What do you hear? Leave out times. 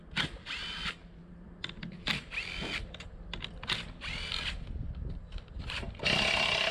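Power tool running in about six short bursts, each one winding up in pitch, spinning the lug nuts off a race car's wheels. The last two bursts are the loudest.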